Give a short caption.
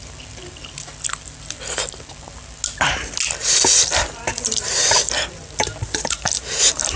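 Close-up chewing of chicken curry and rice eaten by hand: irregular wet mouth clicks and smacks, with the fingers working the rice in the gravy on the plate.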